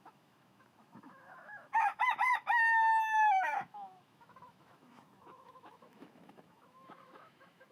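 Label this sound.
rooster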